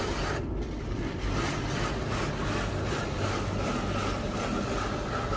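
Rotating brushes of an automatic car wash scrubbing over a car's windows and body, heard from inside the cabin: a loud, steady rushing scrub with regular swishes of the brush strips, and a steady whine joining in the second half.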